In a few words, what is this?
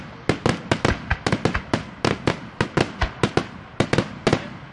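fireworks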